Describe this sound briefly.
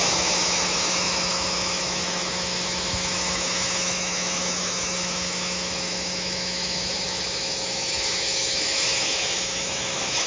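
Pressure washer spraying a steady high-pressure jet of water against a canoe hull: a continuous hiss of water with a steady low hum underneath.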